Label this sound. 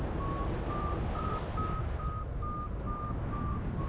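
variometer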